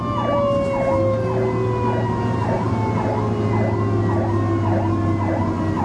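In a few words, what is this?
siren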